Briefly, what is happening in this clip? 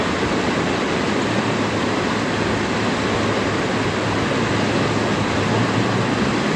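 Fast-flowing water rushing past rocks and bridge piers, a steady, even rush.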